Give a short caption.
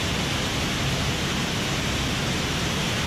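Underground waterfall pouring into a cave pool: a steady, loud rush of falling water.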